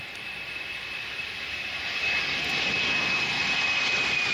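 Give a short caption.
Boeing 737-400's CFM56-3 jet engines on landing approach.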